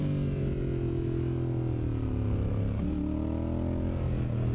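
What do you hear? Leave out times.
Motorcycle engine on board the camera bike.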